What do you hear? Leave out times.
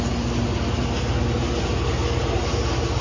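Steady low background hum and rumble with a few faint steady tones, unchanging throughout and with no speech.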